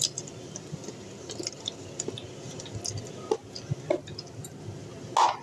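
Thick green yogurt chutney poured from a small bowl onto boiled chickpeas and potatoes: faint wet squishing, with a few light clicks of the bowl and spoon, the sharpest about five seconds in.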